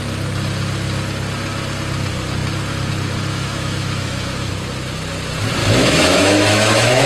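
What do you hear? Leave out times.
VW 1.8T turbocharged four-cylinder engine, swapped into a MK3 Golf and freshly started, idling.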